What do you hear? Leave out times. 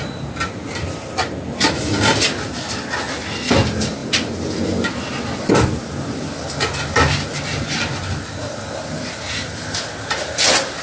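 Wooden knocks and clatter as a wooden bed headboard and loose boards are handled and moved.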